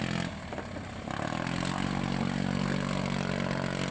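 Two-cylinder diesel engine of a stripped-down Ligier microcar running under way. Its note falls away briefly about half a second in, then comes back with rising revs and runs steadily.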